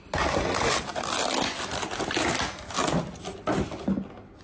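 Cardboard Funko Pop box and its clear plastic insert being handled as the figure is pulled out. Irregular crinkling, scraping and clicking, loudest about half a second in and thinning out near the end.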